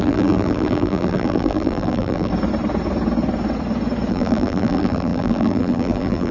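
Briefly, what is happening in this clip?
Erickson S-64 Air-Crane heavy-lift helicopter hovering, its rotor and turbines making a loud, steady heavy drone with a thin high whine above it.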